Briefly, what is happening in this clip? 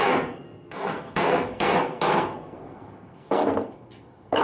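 A hammer strikes the edge of a sheet-metal panel clamped under angle iron, bending the edge over by hand in place of a sheet metal brake. The blows come in runs of quick strikes with short pauses between them, and each strike rings metallically.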